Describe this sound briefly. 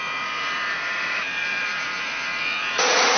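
Electric hair clippers buzzing steadily.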